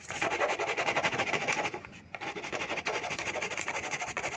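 A hacksaw blade sawing through the plastic rear mudguard of a Hero Splendor motorcycle: a steady rasping scrape, with a short pause about two seconds in.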